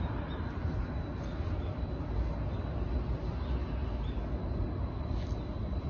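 Small birds giving faint, short, high chirps every second or so over a steady low outdoor rumble.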